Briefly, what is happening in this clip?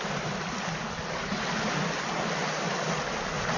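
Steady rush of a fast-flowing river as people wade across it, water splashing around their legs.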